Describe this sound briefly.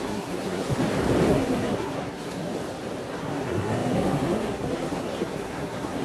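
Ocean surf: waves breaking and washing in.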